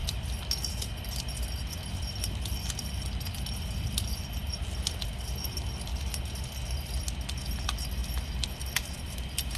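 Light jingling and small irregular clicks from a moving feathered cat toy as kittens bat at it, over steady faint high-pitched tones.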